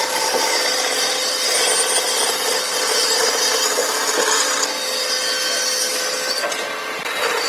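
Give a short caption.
Band saw cutting a curve through an edge-glued wooden panel: a continuous rasping of the blade in the wood.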